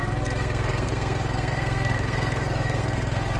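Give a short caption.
1971 John Deere 140 H3 garden tractor's single-cylinder Kohler engine running steadily under load while pulling a sleeve-hitch moldboard plow through the ground.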